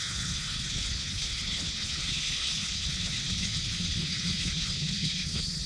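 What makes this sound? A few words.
cat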